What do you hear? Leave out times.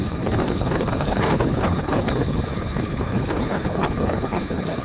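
A fire engine's pump running steadily while a hose jet sprays a burning car, giving a loud, even rush with a constant machine whine over it.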